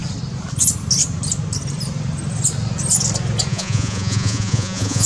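Newborn long-tailed macaque giving short, high-pitched squeaks in little clusters, about half a second in, around two and a half seconds in and near the end, over a steady low hum.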